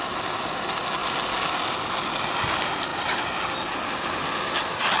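Handheld propane torch flame burning with a steady hiss while it heats copper sheet for soldering.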